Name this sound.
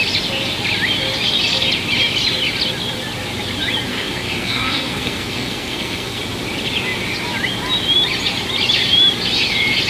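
bird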